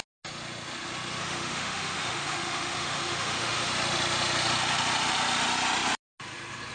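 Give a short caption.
Small garden tractor engine running as the tractor drives on the street, in short clips joined by abrupt cuts; within the longer clips it gets steadily louder as the tractor comes toward the microphone.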